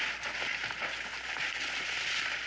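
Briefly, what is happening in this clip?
Soft crackling and rustling of a paper letter being unfolded and handled, a few faint clicks over a steady hiss.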